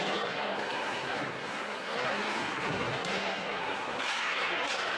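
Ice hockey play in an indoor rink: skate blades scraping the ice, with a few sharp clacks of sticks and puck and thuds against the boards. A louder scraping hiss comes about four seconds in.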